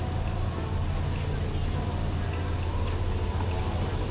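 Busy city street ambience: a steady low rumble of road traffic, with indistinct voices of people in the background.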